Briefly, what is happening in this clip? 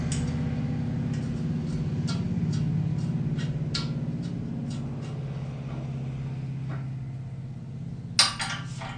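Low steady engine rumble, slowly fading, with a few small metal clicks of bolts being handled.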